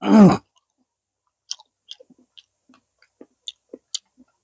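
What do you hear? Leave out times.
A person eating pig's tail stew close to the microphone.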